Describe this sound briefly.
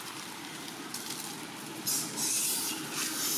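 Rustling and crackling in dry leaves and grass.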